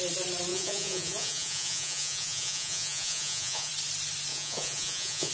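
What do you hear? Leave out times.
Diced potatoes and eggplant sizzling in hot oil in a metal kadai, a steady hiss, with a few faint taps of the steel spatula.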